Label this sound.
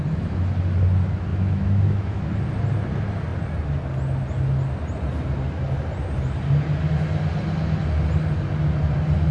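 engine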